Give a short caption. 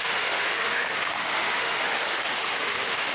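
Ice hockey skates scraping and carving on rink ice, with several sharp clacks of sticks striking pucks.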